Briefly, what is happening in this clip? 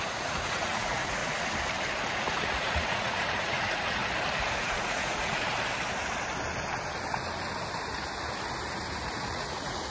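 Shallow creek running over rocks: a steady rush of flowing water.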